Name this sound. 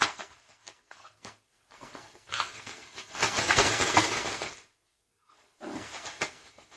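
packaging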